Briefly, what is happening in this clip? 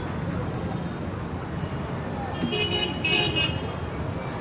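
Steady road-traffic rumble with vehicle horns tooting in short bursts.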